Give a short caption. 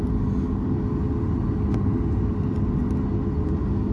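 Boeing 737 MAX 9 with its CFM LEAP-1B engines running, heard inside the cabin: a steady low rumble with two steady hum tones.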